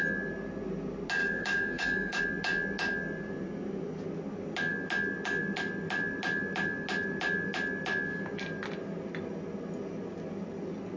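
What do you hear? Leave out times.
Hand hammer forging a glowing steel hammer-head blank on an anvil.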